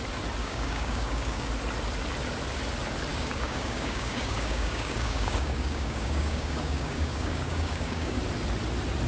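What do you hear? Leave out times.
Fountain jets splashing into a stone basin: a steady, dense rush of falling water with a low rumble underneath.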